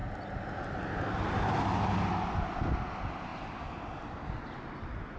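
A motor vehicle driving past, its tyre and engine noise swelling to a peak about one and a half seconds in and then fading, over a steady low rumble.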